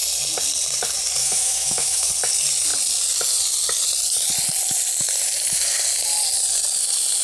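Puti fish sizzling in hot oil in a kadai, with a steady hiss and frequent sharp pops of spattering oil as a fresh batch of fish fries.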